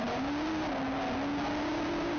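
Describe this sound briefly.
Citroën Saxo autocross prototype's engine heard on board under racing load, loud throughout.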